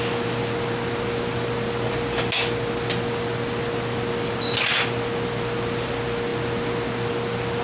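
Three short, sharp clicks a few seconds apart over a steady hum and hiss.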